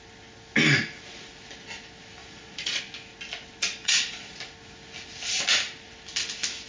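CD jewel case and booklet being handled: scattered sharp plastic clicks and paper rustles, the sharpest about halfway through and about five and a half seconds in. A short cough-like sound about half a second in is the loudest thing.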